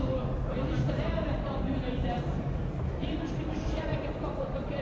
Nyugati téri aluljáró, Budapest, Ungarn - Hallelujah
Strange kind of speakers' corner in the metro underpass
Budapest, Hungary, 25 January 2014, 18:40